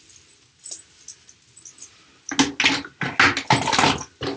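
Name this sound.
dog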